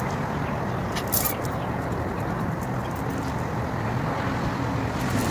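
Steady outdoor background noise, with a few faint clicks a little over half a second in.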